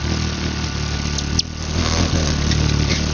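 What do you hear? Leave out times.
Hummingbird's wings humming as it hovers at a feeder close to the microphone.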